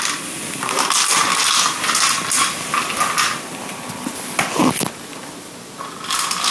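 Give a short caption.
Hollow plastic treat ball with dry treats inside, rattling as a cat noses it and rolls it across a tiled floor, in short bursts with pauses between.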